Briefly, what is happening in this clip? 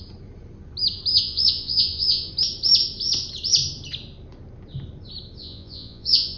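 Chicks peeping: runs of quick, high peeps, several in a row, with short pauses between the runs.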